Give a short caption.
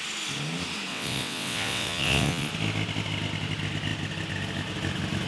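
Turbocharged diesel engine of a Case IH MX170-bodied light super stock pulling tractor at full power under load.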